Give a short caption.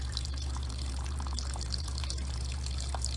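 Spring water running from a pipe into a plastic PET bottle and splashing onto pebbles, a steady trickling pour with small splashes.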